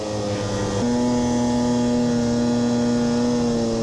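Snowmobile engine running at steady high revs while climbing a snowy slope, its pitch stepping up slightly about a second in and then holding.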